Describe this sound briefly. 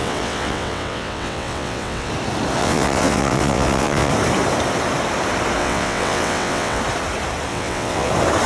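Small sea waves breaking and washing up on a pebble beach.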